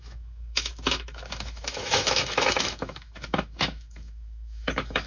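Metal jewelry chains and clasps clinking and rustling as necklaces are handled on a table, with scattered light clicks, a stretch of rustling around the middle and a sharper click about three and a half seconds in.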